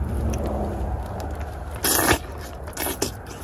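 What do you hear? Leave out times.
Rustling and handling noise.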